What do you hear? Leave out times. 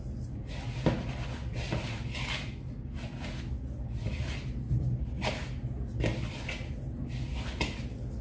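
Hands rubbing and mixing a crumbly ground-almond, sugar and margarine filling in a wooden bowl: soft rustling with scattered light clicks over a low steady hum.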